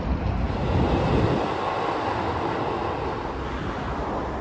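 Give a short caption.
Street traffic noise with a steady low rumble.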